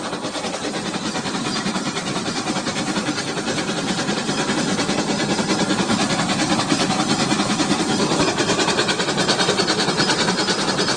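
Rail King toy train running on plastic track, its small motor whirring and its wheels clicking rapidly and evenly. It grows louder over the first few seconds as the train comes toward the camera.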